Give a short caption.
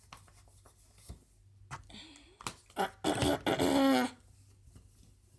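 Stick deodorant rubbed on under a T-shirt: faint fabric rustles and small clicks.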